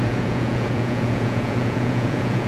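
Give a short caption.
Research ship's deck machinery and engines running with a steady low hum.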